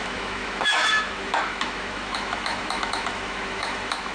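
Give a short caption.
Light clinks and clicks of small tools and a pump-top solvent bottle being handled on a workbench while cleaning a circuit board.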